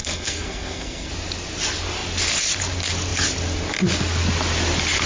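Scattered light taps, scratches and rustles of a cat batting at a spare button and clothes label.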